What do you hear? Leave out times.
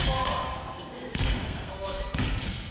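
Family badminton rally in a large, echoing gym: repeated sharp racket hits on the shuttlecock, footsteps and short high sneaker squeaks on the wooden floor, with indistinct voices in the background.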